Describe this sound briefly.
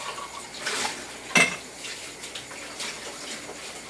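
Kitchen tap running into the sink during hand dishwashing, with dishes and cutlery clinking and knocking against each other now and then.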